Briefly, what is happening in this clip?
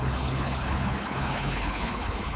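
City street traffic noise: car engines running and passing.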